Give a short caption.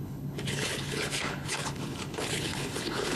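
Tissue paper crinkling and a cardboard gift box being handled and opened, in scattered short rustles and scrapes.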